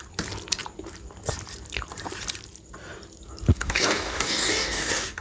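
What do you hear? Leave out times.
Close-up sounds of a person eating rice and dal by hand: wet chewing and lip smacks made up of many short clicks.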